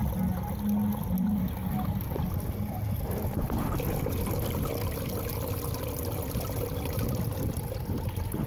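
Water pouring and trickling steadily, first churning into a water-filled cooler fed by PVC pipe, then running in a small creek. A brief knock comes just before the end.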